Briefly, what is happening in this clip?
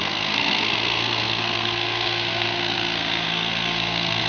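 Farm tractor's diesel engine pulling a trolley loaded with earth, running steadily under load as it drives off.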